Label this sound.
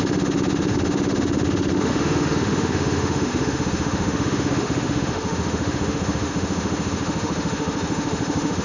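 scooter engine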